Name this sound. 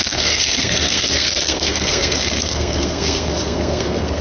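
rustling twigs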